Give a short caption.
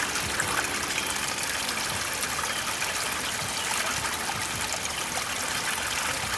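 Water trickling steadily over rocks into a shallow pool, a small stream running without a break.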